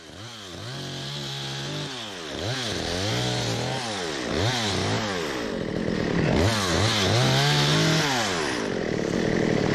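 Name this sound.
chainsaw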